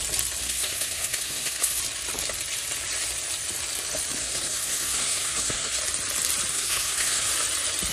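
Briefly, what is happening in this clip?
Sliced potatoes and green peppers tossed in olive oil hitting a hot oiled nonstick skillet: a sizzle that starts suddenly and goes on as a steady frying hiss.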